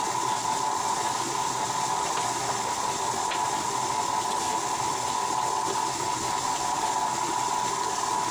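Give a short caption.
KitchenAid stand mixer running on low speed, its flat beater churning cold butter cubes with powdered sugar to break up the lumps, a steady motor hum.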